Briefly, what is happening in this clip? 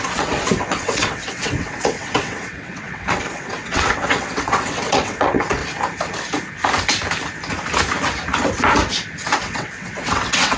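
Kittens scrambling over a corrugated cardboard scratcher ramp and the carpet, their paws and claws making faint, irregular scratches, taps and bumps.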